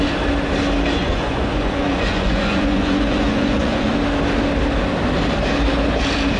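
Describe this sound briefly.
TGV high-speed trainset rolling slowly through the station.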